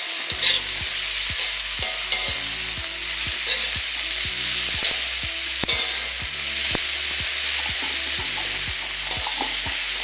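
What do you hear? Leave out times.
Sliced button mushrooms and vegetables sizzling as they are stir-fried in a wok. A spatula keeps scraping and clacking against the pan.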